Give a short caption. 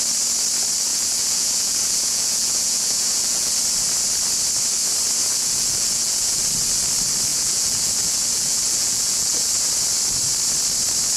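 Loud, steady, high-pitched cicada chorus in the trees, with a faint low drone from the approaching diesel railcar.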